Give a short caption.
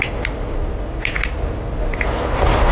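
Sharp small clicks of a cigarette and lighter being handled.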